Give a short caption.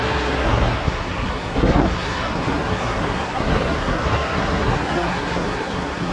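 Sea surf washing onto the beach, mixed with wind buffeting the microphone.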